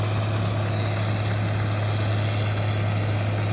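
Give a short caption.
Steady low mechanical hum at an unchanging pitch, with a wide even hiss over it.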